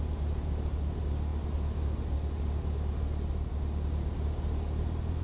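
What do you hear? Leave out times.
A Cessna 172SP's four-cylinder Lycoming engine and propeller drone steadily in flight.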